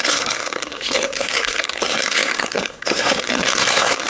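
Plastic shipping mailer and the bag inside it crinkling and rustling as they are pulled open and handled by hand, with a few sharper crackles about two-thirds through.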